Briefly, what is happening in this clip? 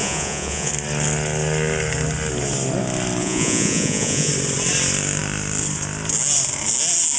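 Several small 50cc two-stroke motocross bikes, KTM 50s among them, racing around a dirt track. Their engines rev up and down over and over as the riders throttle through the turns and jumps, with more than one bike heard at once.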